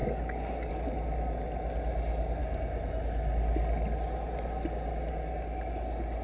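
Muffled underwater rumble of a boat's engine and propeller, with water rushing past a microphone held below the surface; steady throughout and easing slightly near the end.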